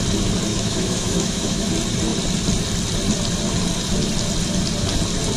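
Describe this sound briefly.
Kitchen tap running steadily into a stainless steel sink, with soapy hands being rubbed and splashed under the stream during hand washing.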